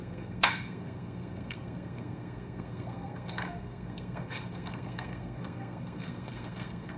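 A spoon clicks sharply against a clear plastic food container three times, about half a second, one second and three seconds in, over a steady low hum.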